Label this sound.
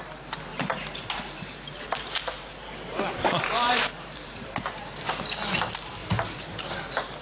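table tennis ball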